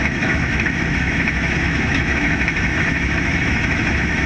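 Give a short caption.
Factory stock dirt-track race car's engine running hard at racing speed, a loud, steady drone, heard close from a camera mounted on the car.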